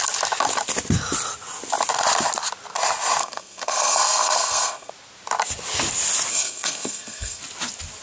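Camera handling noise: a flurry of knocks and clicks as the camera is moved and set down on the floor, followed by patches of rustling and a few more knocks as someone moves about close to it.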